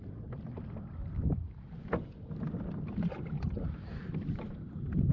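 Wind buffeting the microphone and small waves slapping against a kayak hull, with a few light knocks and clicks, the sharpest about two seconds in.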